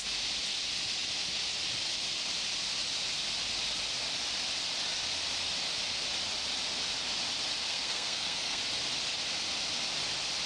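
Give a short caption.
Massed chatter of a large roost of white-cheeked starlings in street trees, thousands of calls merging into a steady, even hiss.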